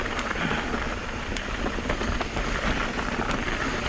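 Mountain bike rolling over a loose, rocky dirt trail: a steady gritty crunch of tyres on gravel and small rocks, with scattered sharp clicks and rattles from stones and the bike.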